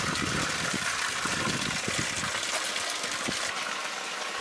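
Running water, a steady splashing hiss with a few faint knocks.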